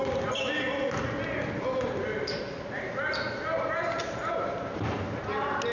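Basketball game sound in a gym: overlapping crowd and player voices, a basketball bouncing, short high squeaks, and a single sharp thump about five seconds in.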